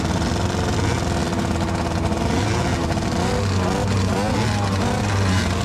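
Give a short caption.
Several tuned 50 cc two-stroke Balkan moped engines running together at a race start line, idling and being blipped so that their pitch wavers up and down.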